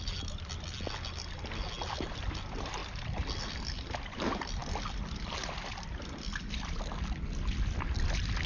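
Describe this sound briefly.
Wind buffeting the microphone, over irregular water splashing as a hooked striped bass thrashes at the surface close to the shore.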